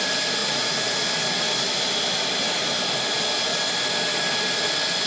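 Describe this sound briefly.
Mitsubishi F-2 fighter's single F110 turbofan engine running steadily on the ground during an engine run-up: an even jet rush with a high-pitched whine.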